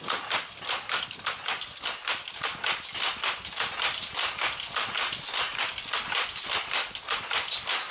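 A shuttle power loom with a dobby running at full speed, its sley beating up and shuttle picking in a fast, even clacking of about three strokes a second.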